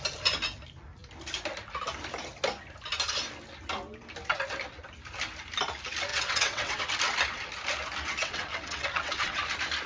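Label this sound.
dishes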